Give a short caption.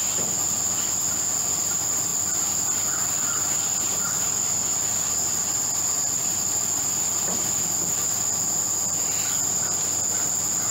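Steady, high-pitched chorus of insects chirring without a break, at a low level.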